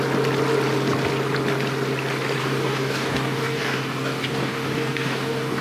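Distant motorboat engine humming steadily, slowly fading as it moves away, over light lapping and splashing of small waves.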